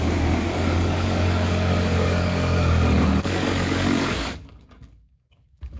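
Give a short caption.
Cordless reciprocating saw cutting a round hole through an asphalt shingle roof, running steadily with two short breaks.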